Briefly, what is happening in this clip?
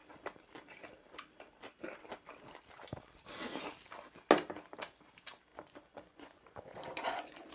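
Close-miked eating: wet chewing, smacking and biting of mouthfuls of kimbap, pork fried rice and ramen, with irregular clicks and a few louder bursts.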